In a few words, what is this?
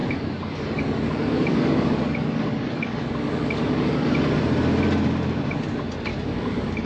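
truck engine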